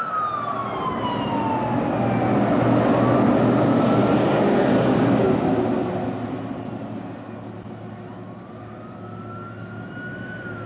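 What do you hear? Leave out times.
Fire truck siren winding up fast and falling slowly, repeated over and over.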